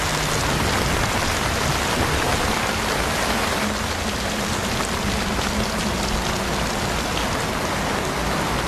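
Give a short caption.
Steady heavy rain falling on a wet street, an even hiss with no breaks.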